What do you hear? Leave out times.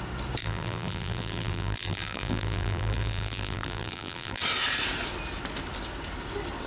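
Nylon camera neck strap rustling and sliding as it is threaded through the camera's strap lug, with four sharp clicks from the strap's fittings against the camera body.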